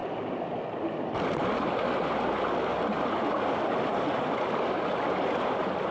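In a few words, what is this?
floodwater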